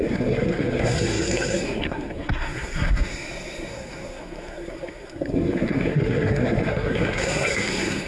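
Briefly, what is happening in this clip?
Scuba diver breathing through a regulator underwater.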